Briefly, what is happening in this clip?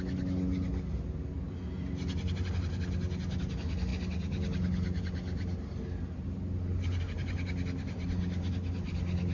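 Wooden hand-drill spindle spun back and forth between the palms, grinding against a 2x6 fireboard to build a friction-fire ember.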